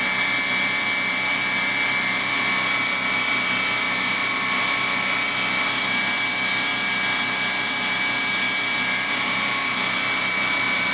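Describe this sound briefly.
HVLP gravity-feed spray gun running on compressed air at 22 PSI while spraying unthinned primer: a steady hiss of air with a thin, steady high whistle through it.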